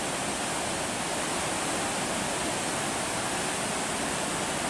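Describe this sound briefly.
Floodwater in a creek swollen by heavy rain, rushing over and between large granite boulders in a loud, steady rush.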